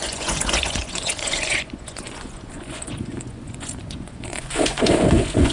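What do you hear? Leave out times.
Wet, soapy sponges squeezed by hand over and over, squelching and crackling as the cleaning liquid and suds run out.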